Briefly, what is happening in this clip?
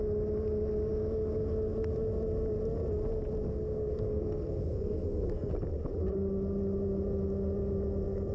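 Wind rushing over the microphone and tyre noise of a bicycle riding through rain on wet pavement, a steady loud rumble.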